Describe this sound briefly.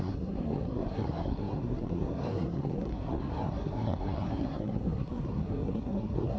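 Airflow rushing over the camera microphone on an Airfield Extreme Surfer 2400mm RC glider in flight.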